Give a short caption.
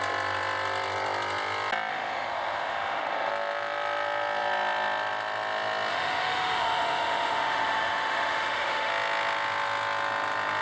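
Old cast-iron thickness planer running under power and planing a board: a steady mechanical whine with several shifting tones over the noise of the cut.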